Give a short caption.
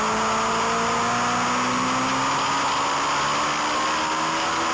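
Honda CB500 parallel-twin race bike engine heard from onboard at racing revs.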